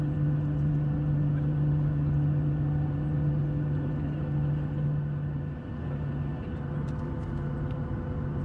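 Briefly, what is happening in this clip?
Steady cabin drone inside a Boeing 737-700 on the ground, engine and air-system hum with several steady tones.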